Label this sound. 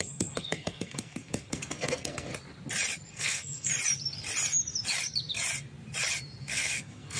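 trowel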